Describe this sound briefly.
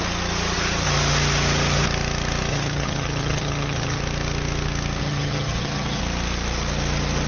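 Pressure washer running steadily, its motor hum stepping in pitch a few times, with the hiss of the water jet blasting the door and concrete.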